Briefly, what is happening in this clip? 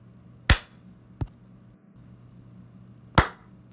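Single hand claps, one at a time.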